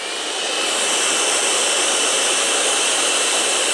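Handheld electric air blower running, blowing air through a funnel: its motor whine rises in pitch over the first second as it comes up to speed, then holds steady over a loud rush of air.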